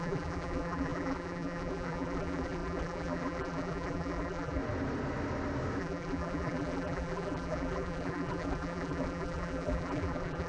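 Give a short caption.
Fighter jet cockpit noise in flight: the engine and rushing air make a loud, constant drone with several steady hum tones.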